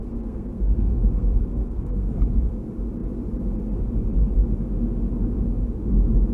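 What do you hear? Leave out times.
Steady low rumble of tyre, road and engine noise inside a moving car's cabin, picked up by a dash cam's built-in microphone.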